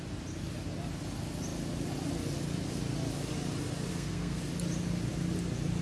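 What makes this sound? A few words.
motor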